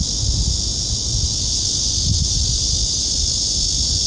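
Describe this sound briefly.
A chorus of cicadas giving a continuous high, shrill buzz.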